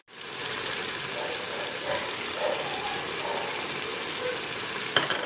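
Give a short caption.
Spinach, onion, tomato and coriander leaves sizzling as they sauté in oil in an electric pressure cooker's pot, stirred with a spatula, giving a steady hiss.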